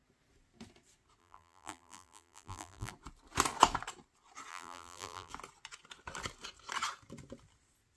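Small cardboard box being torn open by hand: scattered light clicks and scrapes, then tearing with the loudest rip about four seconds in, and another spell of tearing and rubbing cardboard around seven seconds.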